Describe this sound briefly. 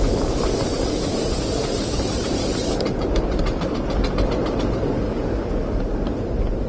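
Miniature ride-on steam locomotive running along a small-gauge track.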